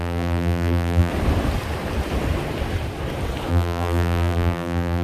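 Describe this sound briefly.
Small waves breaking and washing up over wet sand in the shallows, a steady surf wash, with wind buffeting the microphone.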